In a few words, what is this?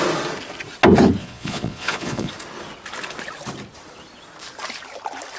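kayak paddling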